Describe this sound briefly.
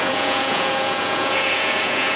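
Sawmill machinery with circle saws running: a steady humming whine over a noisy din.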